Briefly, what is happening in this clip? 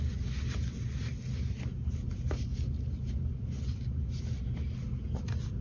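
Cotton sock fabric rustling and brushing against skin as it is pulled off a bare foot and handled.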